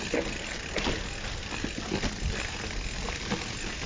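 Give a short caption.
Mountain bike descending a forest trail: tyres rolling over dry leaf litter and dirt, the bike rattling and jolting over bumps, with the rear freehub ticking while coasting.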